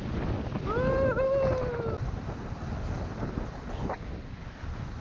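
Wind buffeting the camera microphone on a moving dog sled. About a second in, there is one brief high call that rises, dips, and falls away.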